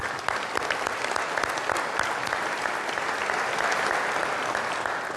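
Audience applauding, with one nearby pair of hands standing out in an even beat of about three claps a second.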